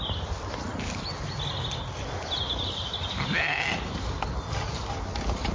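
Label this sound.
sheep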